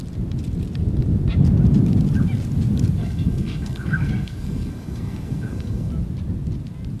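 Birds calling in short scattered chirps over a steady low rumble, with one fuller call near the end.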